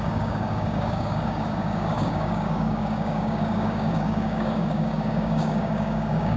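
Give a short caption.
Yanmar AW70V combine harvester's diesel engine running steadily as the tracked machine drives down loading ramps off a truck.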